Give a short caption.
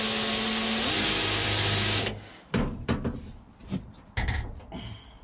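Cordless drill boring a pilot hole down through the steel floor of a tool vault and the van floor beneath.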